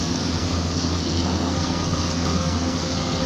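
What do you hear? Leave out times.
Steady hiss of rain falling, even and unbroken, with a constant low hum underneath.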